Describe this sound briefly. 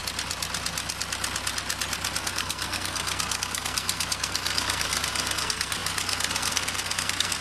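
Massey Ferguson 165 tractor engine running steadily while pulling a finger-bar mower cutting hay.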